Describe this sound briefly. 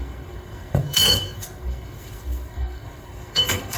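A steel hand tool clinking against the springs and hardware of a drum brake assembly.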